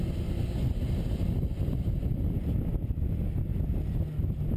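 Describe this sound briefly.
Vehicle engine and road noise picked up from a camera on a rear-mounted bike rack. It starts with loud wind and road rush, drops to a quieter steady engine hum.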